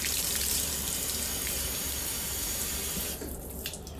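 Water running from a wall-mounted metal tap over hands and splashing onto a tiled floor, a steady rushing hiss that stops about three quarters of the way through.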